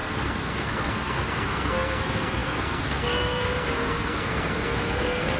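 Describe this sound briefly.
A B-17 bomber's four nine-cylinder Wright Cyclone radial engines at takeoff power, a loud steady roar with a deep rumble, heard from inside the fuselage during the takeoff run.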